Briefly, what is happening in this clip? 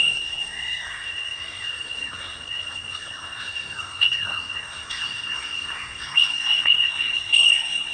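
A colony of Bell Miners (bellbirds) giving their ringing, bell-like 'tink' calls over and over, many birds overlapping into a windchime-like chorus.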